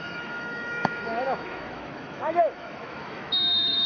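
Referee's whistle, one short high blast near the end, signalling that the penalty kick may be taken. Before it there is faint open-stadium ambience with a few short distant shouts.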